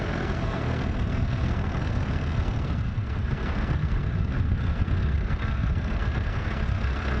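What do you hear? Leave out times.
A Case 580 backhoe loader's diesel engine running steadily.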